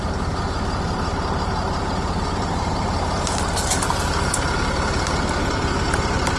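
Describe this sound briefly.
Jaguar XF's 3.0-litre V6 turbodiesel idling steadily with a low, even hum.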